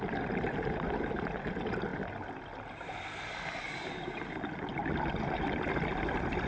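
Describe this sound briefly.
Scuba breathing through a demand regulator, heard underwater: a quiet hissing inhale.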